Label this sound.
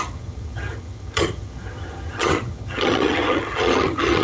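magnetic balls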